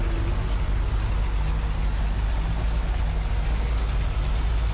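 Diesel engine of a large intercity coach running steadily close by, a low, even engine sound with no change in pitch.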